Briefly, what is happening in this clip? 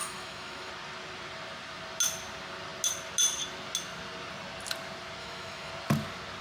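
A metal spoon clinks several times against a ceramic bowl while coleslaw is scooped out.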